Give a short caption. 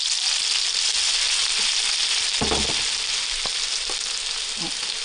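Food sizzling in hot oil in a blackened wok while it is stirred and scraped with a metal ladle, with scattered clicks and scrapes of metal on metal.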